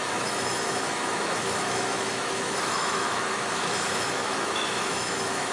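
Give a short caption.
Grob 4V-18 vertical band saw running, its blade cutting through a white plastic block fed in by hand: a steady sawing noise over a constant whine from the machine.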